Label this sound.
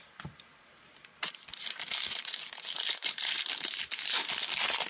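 card pack wrapper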